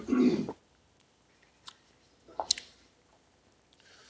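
A man sipping from a paper cup: a short throaty sound at the start as he drinks, then a single light tap about two and a half seconds in as the cup is set down on the table.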